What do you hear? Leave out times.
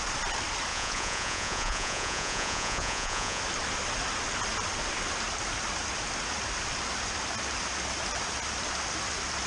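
Shallow stream running down over steep rock in a small cascade: a steady sound of flowing water.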